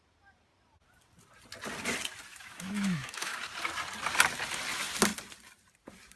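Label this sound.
handling noise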